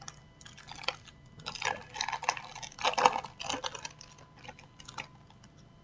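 Foil wrapper of a Match Attax trading-card packet crinkling and tearing as it is opened by hand, in irregular crackling bursts that stop about four and a half seconds in.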